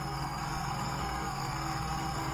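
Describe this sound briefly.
Onboard sound of an Align T-Rex 550E electric RC helicopter in flight: a steady whine from the motor and drive gears with the rotor's buzz.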